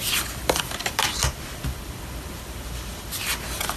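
Tarot cards being handled and laid down on a cloth-covered table: a few sharp clicks and taps of card stock in the first second and a half, then a soft sliding swish and another click near the end.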